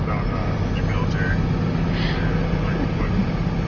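Steady road and engine rumble heard inside a moving vehicle's cabin.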